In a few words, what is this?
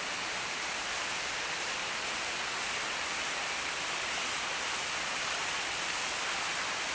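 waterfall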